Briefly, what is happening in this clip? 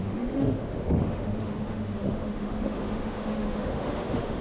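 Outboard engines of center-console powerboats running at speed through rough surf.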